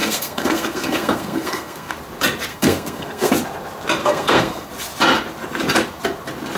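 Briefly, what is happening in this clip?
Hard plastic backrest cover of a Ski-Doo 1+1 seat being handled and pressed onto the backrest: irregular knocks, clicks and rubbing of plastic on plastic, with a few louder knocks.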